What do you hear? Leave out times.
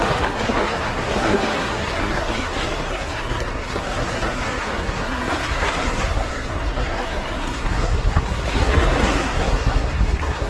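Steady rush of river water below the dam.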